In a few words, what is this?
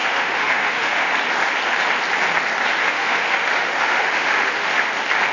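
applause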